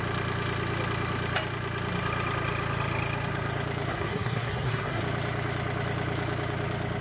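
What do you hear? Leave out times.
Compact tractor engine idling steadily.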